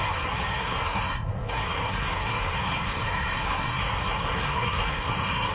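Semi truck's diesel engine and road noise at highway speed, heard from inside the cab as a steady, loud low drone with a hiss above it. The hiss drops out briefly about one and a half seconds in.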